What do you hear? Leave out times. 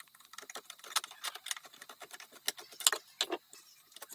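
Light metal clicks, taps and clinks of a screwdriver and hands working the brass movement of a Seth Thomas Sonora mantel clock loose from its case.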